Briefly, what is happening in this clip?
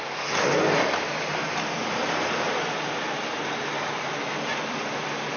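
Classic cars driving slowly past one after another, their engines running at low speed over street traffic noise.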